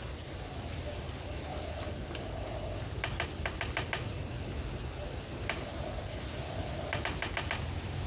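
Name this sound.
crickets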